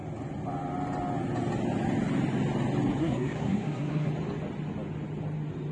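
A motor hums steadily, swelling louder about two to three seconds in and then easing back.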